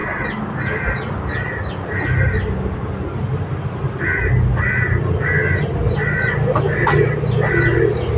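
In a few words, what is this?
crow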